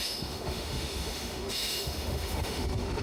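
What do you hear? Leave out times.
Goods train hauled by twin WAG9 electric locomotives approaching and passing close by.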